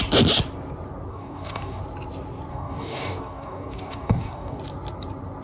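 Copper wire clicking in the hands as the pin of a penannular brooch is fitted onto its ring: a quick cluster of sharp clicks at the start, then light scattered clicks and a single knock about four seconds in.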